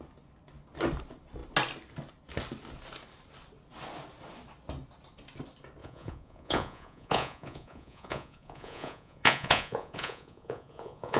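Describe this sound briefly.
Hands handling and opening a metal tin box of hockey cards: scattered clicks, knocks and scraping, with short stretches of rustling.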